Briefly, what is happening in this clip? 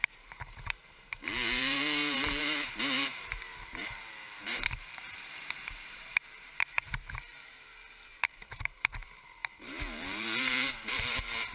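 A 1996 Honda CR250's two-stroke engine under a riding motocross bike, revving up hard in several bursts and dropping away between them as the throttle is opened and closed. Sharp knocks and clatter are scattered throughout.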